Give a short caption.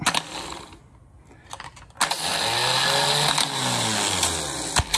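Automotive starter motor bench-tested in a vise, its solenoid energized by a screwdriver bridging the ignition terminal to the positive post.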